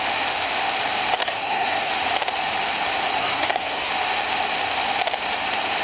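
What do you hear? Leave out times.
Steady static-like hiss with a faint crackle, unchanging throughout.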